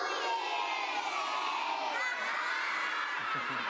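A group of young children shouting and cheering together, many high voices overlapping for about four seconds.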